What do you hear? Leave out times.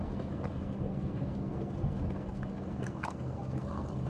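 Boat engine idling with a steady low hum, under wind and water noise.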